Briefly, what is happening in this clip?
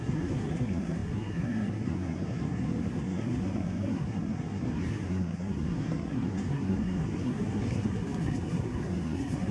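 Steady, loud cabin noise inside an Airbus A380-861 climbing after takeoff: the deep rumble of its Engine Alliance GP7200 engines at climb power, mixed with air rushing past the fuselage, heard from a window seat just behind the wing.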